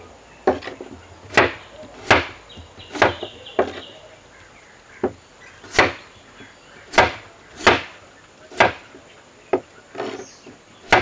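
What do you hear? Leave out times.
Kitchen knife cutting raw potatoes into wedges on a wooden chopping board.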